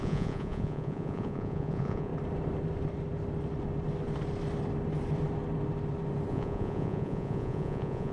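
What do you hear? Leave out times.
Isuzu 2KG-LR290J4 (Erga Mio) city bus's four-cylinder diesel engine heard from inside the bus, running steadily at an even pitch with a low rumble.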